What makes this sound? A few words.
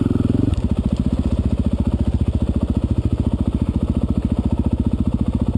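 motorcycle engine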